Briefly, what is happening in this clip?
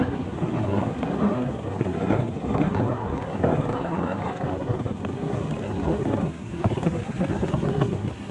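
Road and wind noise heard from a moving vehicle at highway speed: a steady rushing with gusty surges from wind on the microphone, over tyre and engine rumble.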